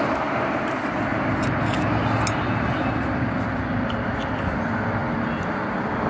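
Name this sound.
vehicle engine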